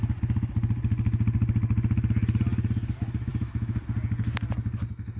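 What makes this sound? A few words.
motorcycle engine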